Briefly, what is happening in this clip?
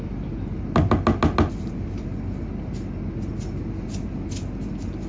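Two sharp knocks.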